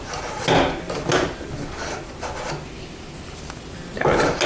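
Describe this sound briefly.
The sandpaper-faced fault model being set in place and adjusted on the earthquake machine's wooden platform.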